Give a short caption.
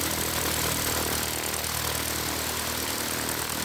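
Aircraft engines running steadily while the plane taxis, a low, even engine drone.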